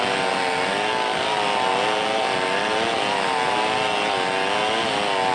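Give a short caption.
Stihl 070 two-stroke chainsaw running at high revs while cutting through a large log, its pitch wavering up and down throughout as the chain loads and clears in the wood.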